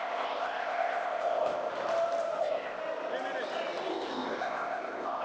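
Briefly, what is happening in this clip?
Spectators and corners shouting over a Thai boxing bout in a hall, with several sharp thuds of strikes landing.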